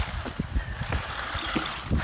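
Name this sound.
RC car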